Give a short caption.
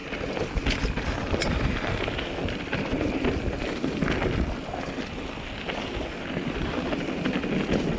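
Mountain bike riding fast down a dirt singletrack: knobby tyres rolling and crunching over dirt and roots, with the bike rattling and clattering over bumps throughout and wind rushing past the microphone.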